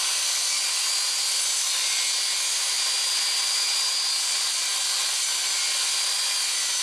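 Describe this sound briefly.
Circular saw ripping a 2x4 lengthwise, its blade and motor running steadily under load.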